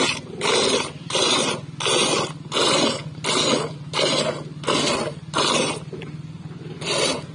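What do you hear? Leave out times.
Milk squirting from a hand-milked udder into a galvanized metal bucket already full of froth.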